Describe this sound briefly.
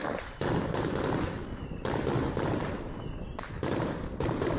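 Fireworks going off in rapid succession: a near-continuous run of bangs and crackling.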